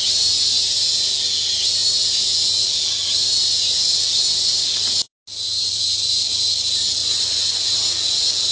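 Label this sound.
insects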